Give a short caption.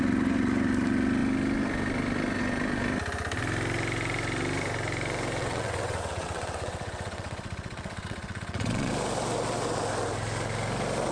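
Chinese Bashan 250 quad's engine running while the quad is ridden, its note and level shifting abruptly a few times.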